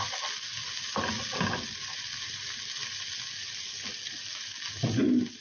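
Kangkong (water spinach) stems, onion and garlic sizzling in oil in a frying pan, stirred with a wooden spatula. There are a couple of stirring scrapes about a second in and a louder stir about five seconds in, after which the sizzle quietens.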